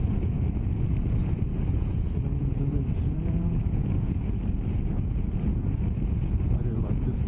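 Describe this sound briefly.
BMW F800GS parallel-twin motorcycle engine running steadily at cruising speed, with wind noise on the microphone.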